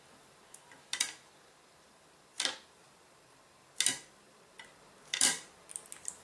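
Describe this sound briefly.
Small craft materials handled on a worktable: irregular sharp clicks and taps.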